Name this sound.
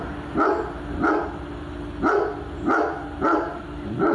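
dog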